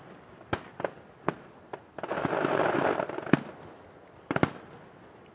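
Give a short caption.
Fireworks display.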